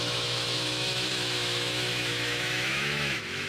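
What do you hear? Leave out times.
Mini Modified pulling tractor's engine at full throttle on a pull, holding a steady, high-revving note with a strong hiss.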